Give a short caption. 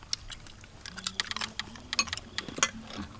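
Metal spoons clinking and scraping against ceramic and glass bowls as people eat: short, irregular clinks and clicks throughout.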